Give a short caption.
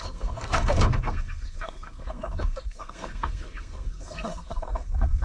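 Chickens clucking in a run of short, closely spaced calls.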